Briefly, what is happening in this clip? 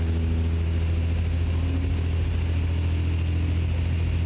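Diesel engine of an Ibara Railway IRT355 railcar, heard from the cab.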